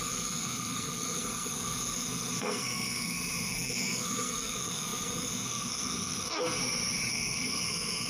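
Newborn baby giving two brief fussy whimpers, about two and a half and six and a half seconds in, over a steady faint hiss.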